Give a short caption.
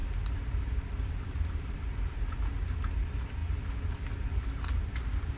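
Guinea pigs munching romaine lettuce: quick, irregular crisp crunching clicks of their chewing, over a low steady hum.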